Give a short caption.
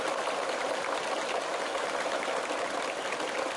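A large crowd applauding: a dense, steady clatter of many hands clapping at once.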